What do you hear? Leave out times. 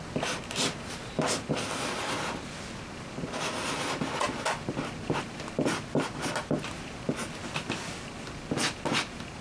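Two pens drawing on paper at once, both hands working: quick, irregular scratching strokes and taps of the pen tips, with a few longer scratchy strokes and short pauses.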